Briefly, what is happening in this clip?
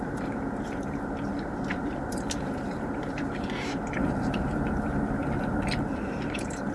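Close mouth sounds of people chewing soft pretzel twists with cheese sauce: scattered small wet clicks and smacks over a steady low hum.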